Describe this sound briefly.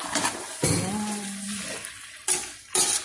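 A utensil stirring diced bell peppers and chicken in a stainless steel pan, with irregular scrapes and clinks against the metal, over a steady sizzle of the food frying.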